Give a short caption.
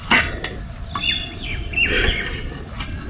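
A curved iron blade scraping and shaving along a bamboo pole in repeated strokes, with many short clicks of the blade on the cane.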